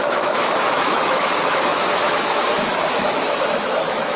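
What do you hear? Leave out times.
O-gauge model trains rolling steadily around three-rail track.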